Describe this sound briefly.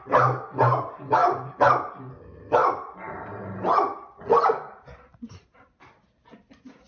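Dog barking at a man's low voice blown through a long cardboard tube.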